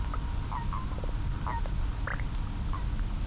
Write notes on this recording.
common frogs and common toads in a garden pond ... xlr sass on tripod to zoom h5 ... time edited unattended extended recording ... bird calls ... pheasant at end of track ... the pond is now half full of frog spawn ...